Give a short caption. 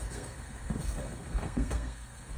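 Hot bacon fat and clarified butter sizzling and crackling faintly in a cast iron skillet, with flour just added to start a roux.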